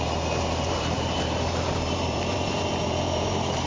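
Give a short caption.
Quad bike (ATV) engine running at a steady pitch while riding along a gravelly dirt track, mixed with a continuous rushing noise of the ride.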